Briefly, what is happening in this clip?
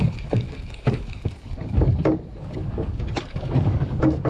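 Choppy sea water slapping against the hull of a small fishing boat, with irregular knocks over a low rumble.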